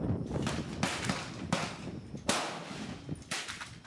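Gunshots from other shooters on a rifle range: about four sharp reports at irregular spacing, each followed by a ringing echo tail, the longest one a little over halfway through.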